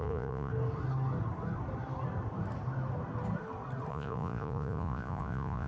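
A siren sounding a fast yelp, its pitch rising and falling about three to four times a second.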